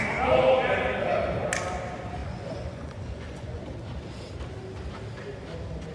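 A sharp knock just after the start and a second one about one and a half seconds in, a ball being struck or hitting the court's wall or netting, with a few faint voices in a large echoing hall that then settle to a low murmur.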